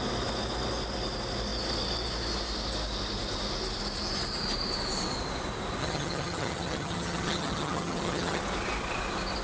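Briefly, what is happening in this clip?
Steady engine and road rumble from a moving vehicle driving in traffic.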